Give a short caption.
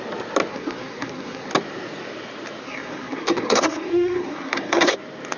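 Fasteners being worked loose from a car's plastic under-engine splash guard: scattered small metallic clicks and clinks.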